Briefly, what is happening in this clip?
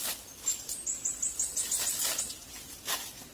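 Scattered light rustles and crackles, irregular and faint.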